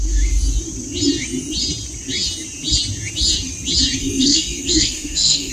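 Cicada calling in a regular series of pulsing phrases, about two a second, getting louder toward the end, over a continuous high-pitched buzz.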